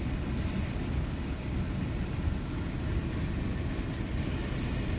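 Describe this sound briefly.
Steady low rumble heard inside the cabin of a Boeing 787-10 taxiing: the engines at idle and the wheels rolling over the taxiway.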